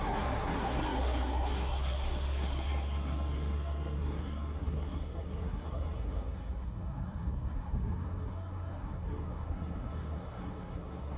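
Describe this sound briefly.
Heavy diesel logging trucks going by on a street.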